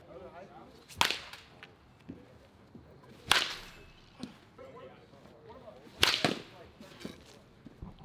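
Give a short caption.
Baseball bat hitting balls in a batting cage.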